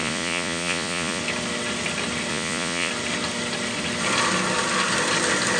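Clausing Kalamazoo horizontal bandsaw cutting through 416 stainless steel round bar: a steady machine hum under the noise of the blade in the steel. It grows a little louder and harsher about three and a half seconds in.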